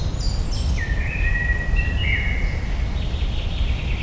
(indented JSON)
{
  "title": "Boowald - sound atmo on a normal day in spring",
  "date": "2016-05-02 11:06:00",
  "description": "This the sound atmosphere during a normal day in spring: Birds, airliners cracking sounds in the forest.",
  "latitude": "47.25",
  "longitude": "7.87",
  "altitude": "556",
  "timezone": "Europe/Zurich"
}